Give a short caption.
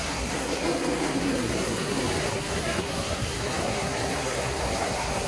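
Loud, steady rush of wind buffeting the microphone together with surf breaking on the shore, with a deep rumble underneath.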